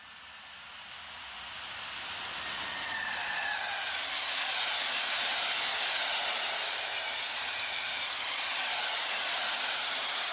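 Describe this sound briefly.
Newag Griffin EU160 electric locomotive and its Intercity coaches passing at speed: the rush of wheels on rail swells as the train approaches.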